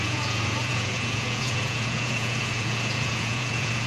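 Chicken adobo sauce simmering in a frying pan: a steady hiss of bubbling over a constant low hum.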